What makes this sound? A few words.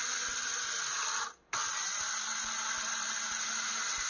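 blender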